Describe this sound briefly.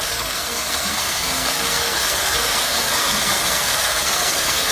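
Chicken chukka sizzling steadily in its pot as the liquid the chicken and tomatoes have released cooks off over a low flame.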